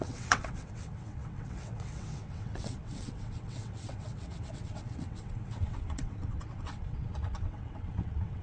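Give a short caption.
A towel rubbing and wiping over the housing of a Honda EU1000i generator, drying it after a wash, in uneven scratchy strokes.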